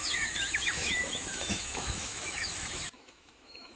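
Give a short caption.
Outdoor ambience of a steady high insect drone with many short bird chirps over it.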